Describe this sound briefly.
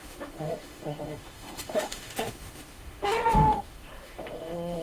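Chickens clucking in quick repeated notes.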